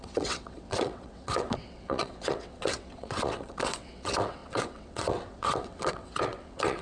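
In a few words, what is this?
knife chopping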